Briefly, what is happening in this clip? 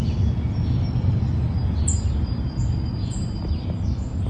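Outdoor background.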